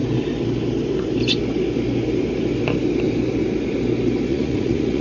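A steady low mechanical hum, like a small motor or fan running, with a faint brief high-pitched sound about a second in.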